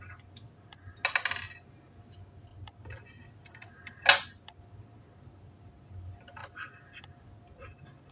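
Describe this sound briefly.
Small plastic and metal toy-locomotive parts being handled and snapped together.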